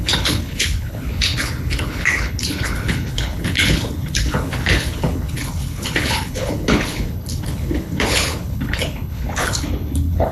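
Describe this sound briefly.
Close, wet eating sounds: hands squishing and mixing curry-soaked rice and fish, with chewing and lip smacks, heard as many short, irregular sticky clicks.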